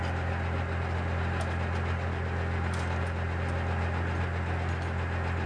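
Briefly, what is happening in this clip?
Diesel engine driving an old circular sawmill, running steadily at a low, even drone, with a few sharp clicks and knocks from the mill over it.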